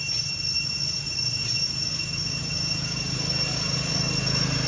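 Insects droning steadily at a high, unbroken pitch, with a low hum underneath that grows a little louder partway through.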